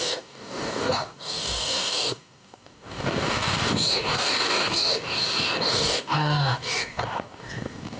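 Close-up eating sounds of a person eating goat-head meat by hand: a few sharp, hissy breaths, then a stretch of wet sucking and slurping with small clicks as the meat is pulled from the bone by mouth, and a brief hum about six and a half seconds in.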